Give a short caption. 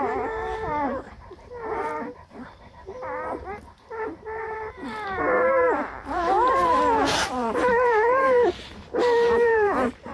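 Newborn Central Asian Shepherd (Alabai) puppies crying while they nurse.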